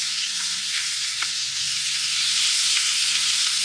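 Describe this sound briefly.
Pork belly slices and tofu frying on a hot coated griddle over a gas stove.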